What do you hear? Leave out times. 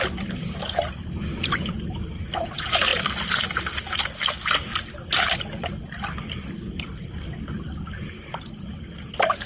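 Gold pan being worked in water: sloshing and trickling as dirt is washed down to the concentrate.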